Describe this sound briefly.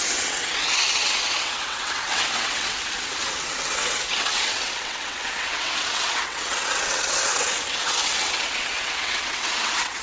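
A stream of rice grains pouring from a swinging pendulum cone onto sheets of rice paper: a continuous dry, crackling patter that rises and falls in level, mixed with the rustle and crinkle of the paper being handled.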